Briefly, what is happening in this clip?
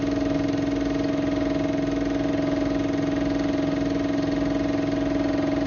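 A steady mechanical hum with a fast, regular flutter underneath.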